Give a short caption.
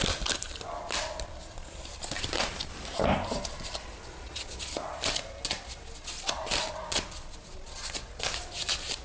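Tarot cards being handled: shuffled and laid down, giving irregular sharp snaps and taps.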